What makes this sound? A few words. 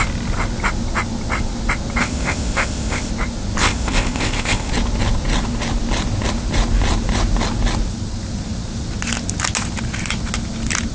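nail scraper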